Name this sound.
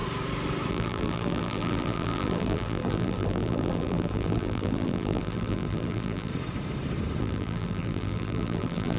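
motorcycle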